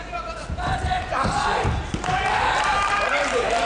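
Taekwondo sparring: several dull thuds of feet and kicks landing between about one and two seconds in, under shouting voices from coaches and crowd, with a call of "come on" at the very end.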